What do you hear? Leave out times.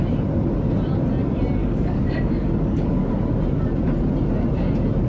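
Jet airliner cabin noise: a steady low rumble of engines and airflow that holds one level throughout, with faint voices in the background.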